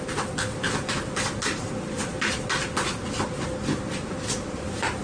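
A small deck of cards being shuffled by hand: a run of soft, irregular card clicks, a few of them louder.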